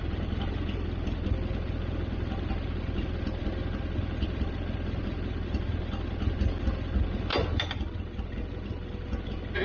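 Wood-Mizer portable band sawmill's engine running steadily with a low hum. Two sharp knocks come about seven and a half seconds in, and a higher whine starts near the end.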